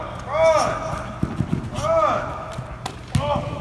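Voices calling out in a large indoor hall, four calls that rise and fall in pitch, with a few short, dull thumps of feet or the football on the turf in between.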